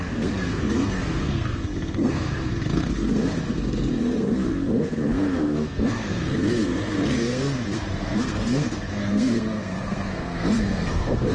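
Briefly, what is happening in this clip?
2011 Yamaha YZ250 two-stroke dirt bike engine under way, its pitch rising and falling over and over as the throttle is opened and closed and the gears change.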